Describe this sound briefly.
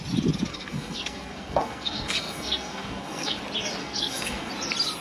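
Small birds chirping repeatedly in short high notes.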